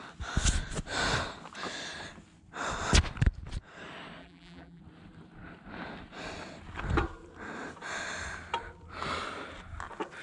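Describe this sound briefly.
Mountain bike riding a rough trail.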